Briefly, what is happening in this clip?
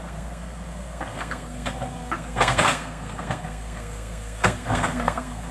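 Foton tracked excavator's diesel engine running steadily while the steel bucket digs.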